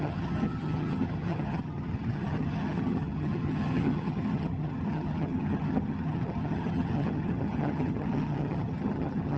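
The jet engine of a jet-powered vehicle running steadily, its exhaust flame blasting into a car. It is a loud, steady, deep rushing noise with no letup.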